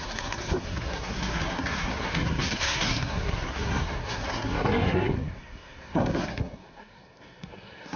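Wind on a rider-mounted camera microphone and bicycle tyres rolling over a rough grassy dirt trail on a fast downhill run, with a heavy thump about five and a half seconds in, then quieter.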